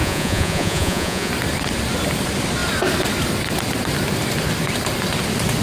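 Scattered small clicks and taps of sticks and debris being handled against a metal pot, over a steady low background hum. The clicks cluster about two and a half to four seconds in.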